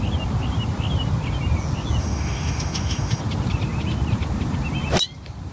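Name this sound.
golf driver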